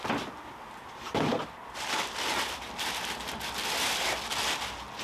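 Clear plastic wrapping crinkling and rustling as it is pulled off a blender's glass jug: a few sharp crinkles in the first two seconds, then a longer, steadier rustle.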